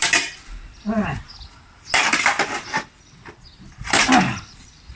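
Medieval weapon sparring: billhook against sword and shield, clattering in three quick flurries of blows, a second or two apart. A short voice sound, falling in pitch, comes twice between the flurries.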